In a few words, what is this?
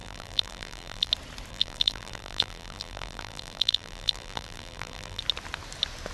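Geiger counter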